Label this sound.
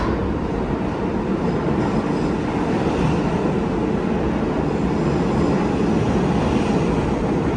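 subway train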